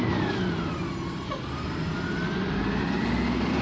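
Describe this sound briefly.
Peterbilt 320 garbage truck with an Amrep automated side-loader, its engine and hydraulic whine rising and falling again and again as it throttles up to work the lifting arm at each cart. A few sharp clanks sound over it.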